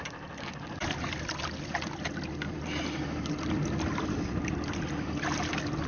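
Boat engine running steadily, a low hum that grows a little stronger partway through, with wind noise on the microphone and a few short sharp knocks and splashes.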